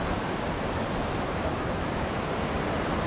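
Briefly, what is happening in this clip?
Surf washing onto a sandy beach: a continuous wash of small breaking waves that swells and eases.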